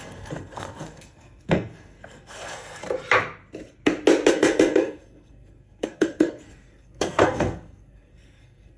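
Parmigiano Reggiano scraped across a hand grater set in a wooden box for about two seconds. Then come hard wooden knocks, a quick run of about five taps near the middle, and a few last knocks as the wooden grater box is lifted and handled.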